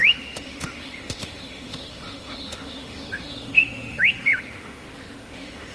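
Birds chirping: short rising calls, one just after the start and a cluster a little past the middle, over scattered faint clicks and a low steady hum.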